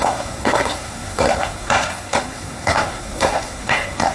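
A spatula knocking and scraping diced onion off a metal tray into a pot, about two sharp knocks a second, over a light sizzle of garlic frying in oil.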